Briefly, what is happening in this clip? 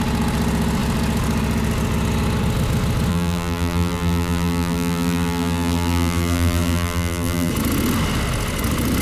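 1937 Harley-Davidson Knucklehead's 61-cubic-inch V-twin running on its first start after a frame-up restoration, idling steadily.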